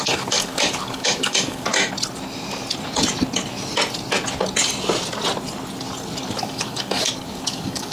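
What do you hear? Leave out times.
People eating at a table.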